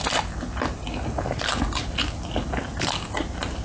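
Close-up mouth sounds of eating a soft cream horn: quiet chewing of bread and cream, with a few short scattered clicks and smacks.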